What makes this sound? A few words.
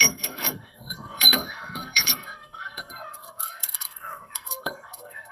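metal pipe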